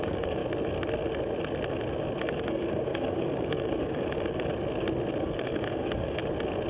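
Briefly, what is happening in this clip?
Steady wind rush and road rumble picked up by an action camera on a road bike's handlebars while riding, with a few sharp clicks along the way.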